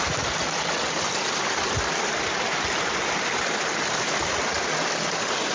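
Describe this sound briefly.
Shallow rocky mountain stream running over stones.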